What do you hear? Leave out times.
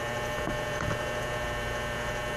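Steady electrical hum.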